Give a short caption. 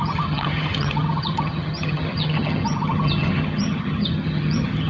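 A bird chirping.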